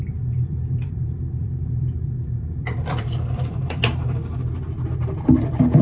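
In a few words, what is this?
toothbrush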